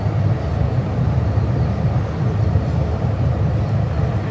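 Steady low outdoor background rumble that flutters slightly in level.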